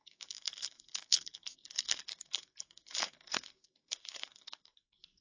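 Foil wrapper of a 2022 Topps Allen & Ginter Chrome hobby pack crinkling and tearing as it is ripped open by hand, in a run of irregular crackles that stop about a second before the end.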